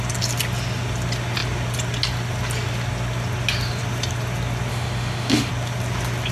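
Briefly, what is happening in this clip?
Warm whey dripping and splashing as a ball of fresh mozzarella curd is dipped, squeezed and lifted over a pot, with scattered soft clicks over a steady low hum. A busier burst of handling sounds.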